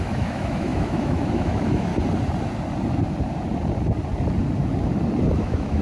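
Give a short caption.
Ocean surf breaking and washing up a sandy beach.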